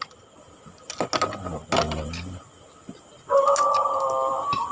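Scattered clicks and cracks of boiled crab and shrimp shells being pulled apart by hand, then a steady, evenly pitched tone for about a second and a half near the end.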